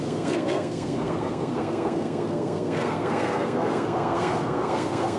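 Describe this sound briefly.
ATV engine running hard under heavy load, its pitch wavering up and down as the four-wheeler churns through deep swamp mud, with the spinning tyres splashing mud and water.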